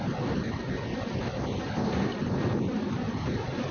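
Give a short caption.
Hydraulic knuckle-boom log grapple crane at work: a steady mechanical drone from its power unit and hydraulics, with a faint steady whine over it.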